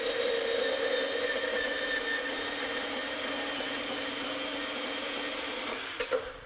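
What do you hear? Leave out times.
Ridgid R8604B 18-volt compact band saw, a brushed-motor cordless model, cutting through a metal tube. Its blade runs and grinds steadily with a held hum.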